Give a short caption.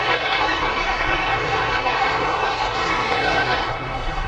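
Locomotive horn of NS 1070, an EMD SD70ACe diesel, blowing for a grade crossing: one long blast.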